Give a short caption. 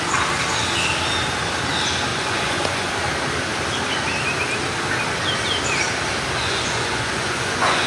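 Outdoor forest ambience.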